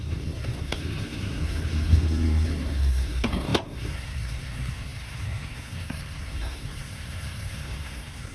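Raw chicken koftas sizzling in a hot frying pan greased with sprayed oil as they are tipped in, with a few sharp knocks about a second in and again between three and four seconds.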